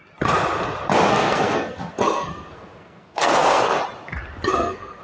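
Badminton rackets striking a shuttlecock in a doubles rally: six sharp hits about a second apart, each echoing in a large hall.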